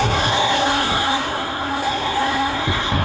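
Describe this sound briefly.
Alpha Dragon nitro engine of an RC buggy running at a steady, gentle part throttle while being broken in on the track.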